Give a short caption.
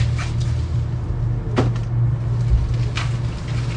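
Ears of sweet corn being snapped off their stalks by hand.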